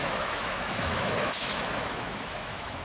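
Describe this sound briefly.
Waves washing in on a shingle beach, with wind on the microphone.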